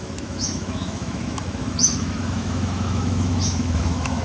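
Outdoor ambience: a steady low rumble that swells a little over three seconds in and then eases, with short high chirps repeating every second or so.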